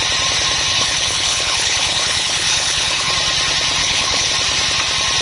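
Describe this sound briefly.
A 36-inch sawmill band saw running steadily while its blade rips a block of Sonokeling rosewood, over a rapid, even pulse from the machine's drive.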